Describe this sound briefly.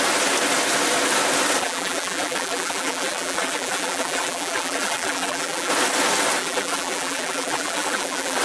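Wind-driven heavy rain in a storm, a steady rush.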